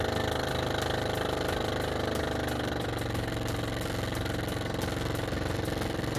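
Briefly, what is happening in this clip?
Motor of a small outrigger fishing boat running steadily, the boat under way.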